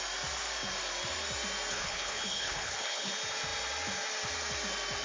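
Electric drill running steadily, its bit cutting the start of a hole in a painted sheet-metal panel. The motor whine rises slightly in pitch about a second in.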